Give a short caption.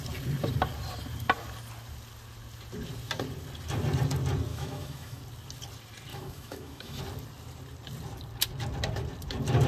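Wooden spatula stirring sauced peppers in a non-stick pan on a charcoal grill: soft scraping and sloshing with scattered sharp taps against the pan, over a faint sizzle.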